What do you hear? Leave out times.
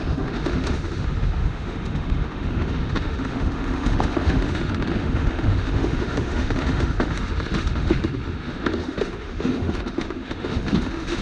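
Wind buffeting the microphone over a continuous rumble and a dense scatter of small clicks and knocks from moving along a trail.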